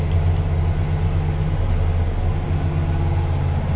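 Steady low machine hum at a constant pitch.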